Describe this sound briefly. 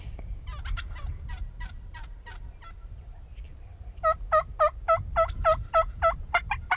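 Merriam's wild turkeys calling.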